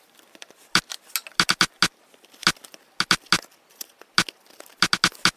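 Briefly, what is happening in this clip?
Handling of a home-made phone case.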